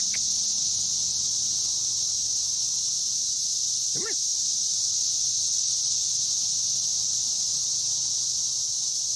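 Brood X periodical cicadas chorusing: a loud, steady, high-pitched drone. A brief short call sounds about four seconds in, with a couple of faint chirps near the start.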